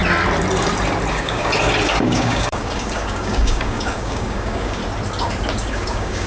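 Broth being spooned with a metal slotted spoon over a large kufta in a pot of simmering broth: liquid trickling and dripping back into the pot, with one sharp click about one and a half seconds in.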